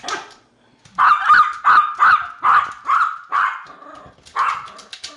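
Small Yorkie-Poo (Yorkshire terrier–poodle mix) barking at a kitchen blender: a rapid run of short, high barks, about three a second, starting about a second in, then two more barks near the end.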